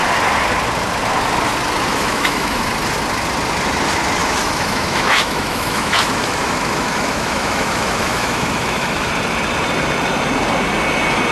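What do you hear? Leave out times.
Steady city street traffic noise.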